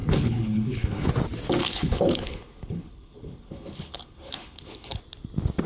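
Paper wrapping crinkling and tearing as a small statue is unwrapped by hand, loudest about one and a half seconds in. This is followed by a few light clicks and taps as the figure is handled.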